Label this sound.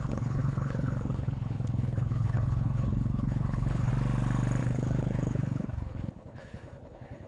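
motorcycle engine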